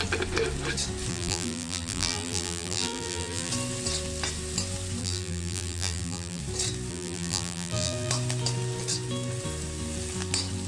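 Food sizzling as it fries in a pan on an open fire, with a spoon stirring and scraping against the pan in irregular clicks.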